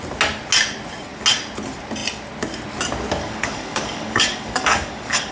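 Metal spoon scraping and knocking against a stainless-steel kadai as samba wheat rava is stirred and dry-roasted in ghee. The clinks come irregularly, about two a second.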